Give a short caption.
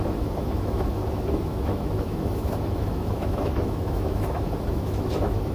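Hoover dryer running on its drying cycle: a steady drum-motor and fan noise with occasional light clicks.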